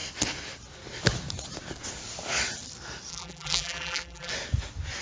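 Grapplers breathing, with gi fabric rustling and scattered soft knocks of bodies shifting on the mat during a pressure-passing exchange.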